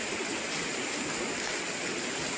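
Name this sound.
plastic bag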